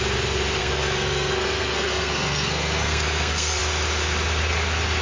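TMC RTS transit bus running with a steady low diesel rumble as it pulls up and stops, its air brakes letting out a sudden hiss about three and a half seconds in.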